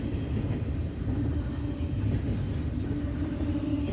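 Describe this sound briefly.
Freight train rolling past: a steady rumble of steel wheels on the rails.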